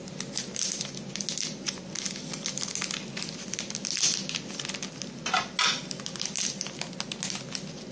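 Small clear plastic parts bag crinkling and crackling as it is handled and opened to take out screws, a run of irregular crackles and snaps with the sharpest one about four seconds in.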